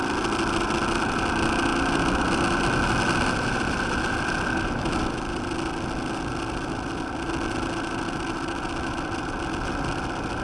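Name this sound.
motorcycle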